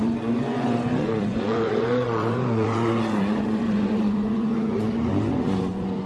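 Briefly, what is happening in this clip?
Wingless sprint car engine at racing speed on a dirt oval during a solo time-trial run. It runs hard without a break, its pitch rising and falling through the laps.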